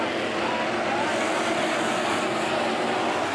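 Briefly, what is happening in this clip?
A pack of dirt-track sport modified race cars running at speed, several V8 engines overlapping, their pitch rising and falling as cars come through the turns.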